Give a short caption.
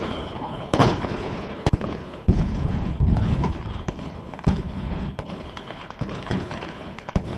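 Fireworks going off.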